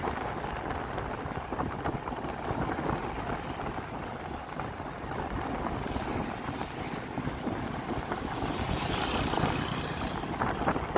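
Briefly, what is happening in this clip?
Wind rushing over the microphone and the steady hum of a motorbike being ridden along a road.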